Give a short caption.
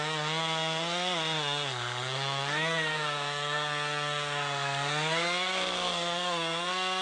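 Chainsaw running at high revs while cutting through a tree trunk, its pitch wavering up and down as the chain loads and unloads in the wood.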